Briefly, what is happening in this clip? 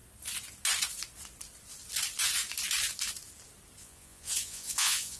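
Small plastic zip bags of square diamond-painting drills crinkling as they are handled and shuffled, in several short bursts.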